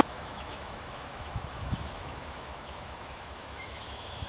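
A passing freight train's noise cuts off suddenly just after the start, leaving quiet outdoor ambience with a few faint bird chirps.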